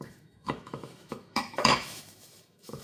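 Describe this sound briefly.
Kitchen knife slicing through a piece of ham on a wooden cutting board: a series of separate knocks and clicks of the blade and handle against the wood.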